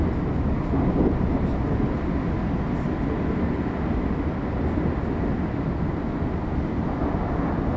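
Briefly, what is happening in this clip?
Running noise heard inside a JR West 225 series 0-bandai electric train at speed: a steady rumble of wheels on rail, with a faint steady tone above it.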